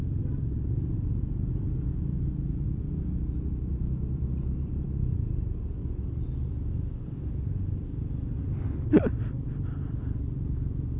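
Steady low rumble of a scooter ride heard from a handlebar-mounted camera: the engine running at low speed, mixed with wind and road noise. About eight and a half seconds in there is one short, sharp sound.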